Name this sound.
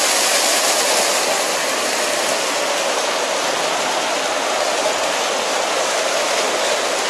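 fountain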